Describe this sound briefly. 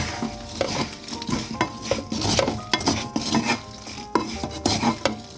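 Wooden spatula quickly stirring and scraping sugar-coated ginger slices around a nonstick frying pan, in rapid repeated strokes with light sizzling. The last moisture is being driven off so the sugar dries into a white crystalline coating on the slices.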